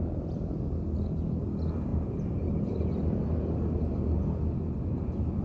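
A steady low rumble throughout, with a few faint high chirps of small birds over it.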